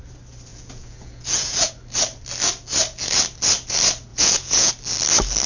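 A plastic fashion doll rubbing and scraping against the camera's microphone. It comes in quick rhythmic strokes, about two or three a second, starting about a second in, and the longest and loudest stroke comes near the end.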